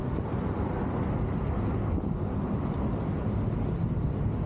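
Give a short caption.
Steady road and engine rumble inside a moving car's cabin, even and unbroken.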